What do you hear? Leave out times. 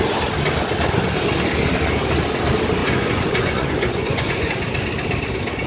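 A vehicle's engine running steadily while under way, heard from on board with a steady rumble and road noise.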